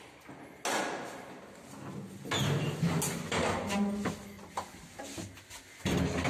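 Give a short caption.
Doors of a ZREMB passenger lift (ASEA licence) being worked.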